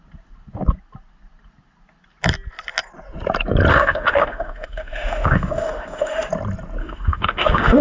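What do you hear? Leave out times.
Underwater noise during a spearfishing dive.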